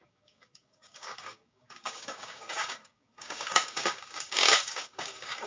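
Clear plastic packaging sleeve being handled and unwrapped, crinkling and rustling in irregular bursts, the loudest about three and a half and four and a half seconds in.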